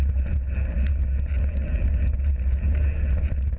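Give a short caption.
Loud, steady low rumble of a vehicle on the move, with a few scattered clicks and rattles.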